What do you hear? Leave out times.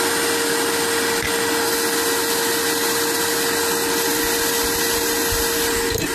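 A small electric motor-driven tool running with a steady hum and hiss. A few sharp clicks sound over it.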